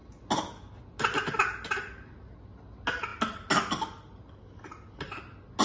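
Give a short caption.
Toddlers making pretend coughing noises, copying each other.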